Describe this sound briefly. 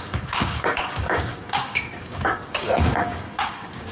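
A long table tennis rally.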